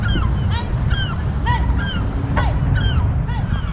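Several birds calling in a quick series of short, repeated calls, about three a second, some overlapping. These are the calls of birds flying around a drone hovering overhead and harassing it.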